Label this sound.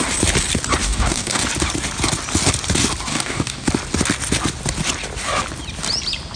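rustling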